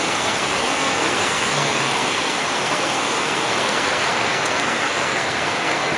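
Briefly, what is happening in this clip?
Fast, shallow river running over rocks: a steady, unbroken rush of flowing water.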